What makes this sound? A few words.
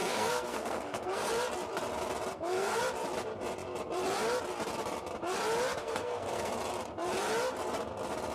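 car exhaust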